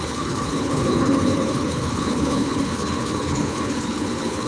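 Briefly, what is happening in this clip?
Boeing 747-8 freighter's four GEnx jet engines at takeoff-climb power as it passes overhead.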